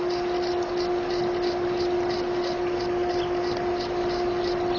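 A steady hum, with a faint high chirp repeating about four times a second.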